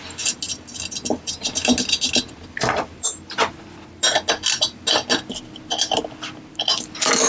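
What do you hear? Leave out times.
Small brass and steel ignition-point parts of a Maytag Multi-Motor clinking, rattling and scraping against the aluminium flywheel plate as they are fitted by hand, and a screwdriver scraping as it turns a screw.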